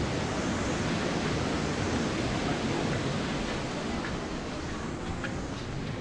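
Steady rushing noise filling the spa room, easing slightly near the end, with a few faint taps in the last couple of seconds.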